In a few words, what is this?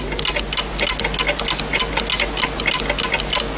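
alarm clock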